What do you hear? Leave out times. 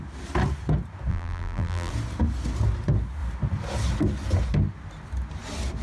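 Wooden dresser drawers being pulled open and pushed shut: wood sliding on wood between a series of sharp knocks as the drawers hit home.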